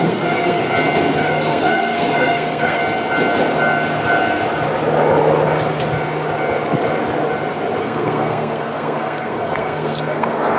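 Iyotetsu 3000 series electric commuter train running along the track, with wheel-on-rail rumble and steady high tones held above it. There are a few short clicks in the second half.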